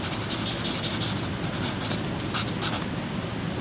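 A wooden pencil scratching on paper in quick back-and-forth shading strokes, with a couple of sharper single strokes in the second half.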